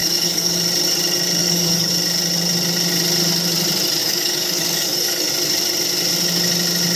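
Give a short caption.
Wood lathe running with a tool working a spinning mahogany bowl: a steady machine whine with a high hiss.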